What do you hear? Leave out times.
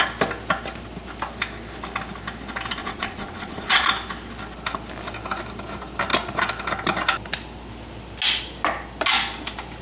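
Irregular sharp metallic clicks and clinks of hand tools and engine parts during small-engine reassembly: a ratchet and socket turning bolts, and metal parts knocked and set in place, some clicks coming in quick runs.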